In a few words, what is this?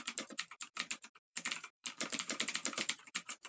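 clicking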